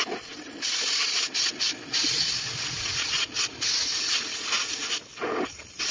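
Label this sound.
cutting torch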